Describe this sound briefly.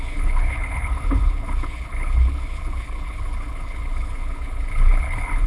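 Low, steady in-cabin rumble of a Subaru Forester's flat-four engine and tyres as the car drives slowly, with faint higher tones that rise and fade a few times.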